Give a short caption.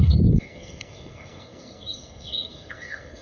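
Small birds singing.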